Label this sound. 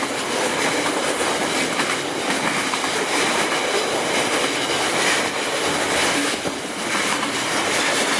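freight train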